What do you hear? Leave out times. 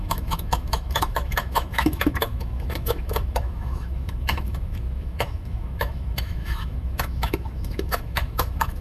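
Metal spoon clinking against a ceramic bowl in quick runs of light taps while beating raw eggs for a batter.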